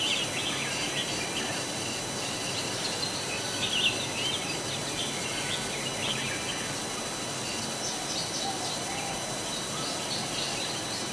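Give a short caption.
Steady city background noise with scattered short, high chirps and twitters from small birds.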